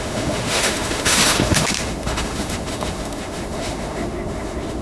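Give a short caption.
A ball launcher is swung to throw a tennis ball for a dog.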